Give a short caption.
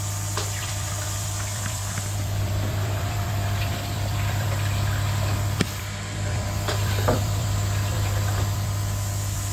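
Steady electric hum of the koi pond's filter pumps, with faint water noise and a few light clicks and knocks as the control box door is handled.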